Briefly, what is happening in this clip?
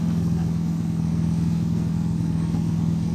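Wake-surf boat's inboard engine running steadily at a constant pitch while towing a surfer, over the rush of the wake.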